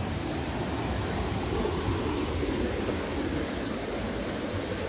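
Steady, loud rush of a swollen, flooded river in spate.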